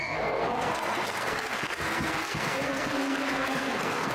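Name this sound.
crowd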